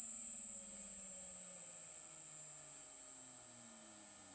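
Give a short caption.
Electric motor fed by a Siemens Sinamics G110 frequency inverter winding down: a steady high-pitched whine over several hums that fall steadily in pitch as the drive ramps the motor's speed down.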